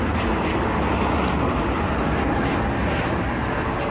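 Jet airliner climbing out after takeoff, its engines a steady, even noise.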